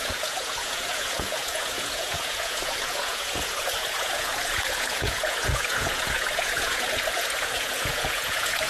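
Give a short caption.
Creek water flowing, a steady rushing with some trickling.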